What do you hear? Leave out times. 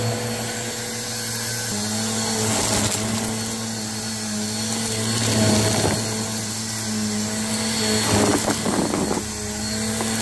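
Bissell Purple Helix upright vacuum cleaner running steadily, pulling lint and debris off the carpet into its dirt bin. It makes a steady hum over a rushing hiss.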